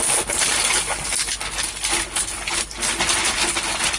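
Wrapping paper crinkling and rustling in many quick crackles as it is folded into pleats by hand.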